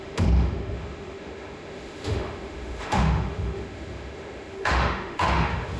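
Long-handled floor mop knocking and sliding on a laminate floor: five separate knocks as the mop head is pushed and set down, each trailing off in a short swish.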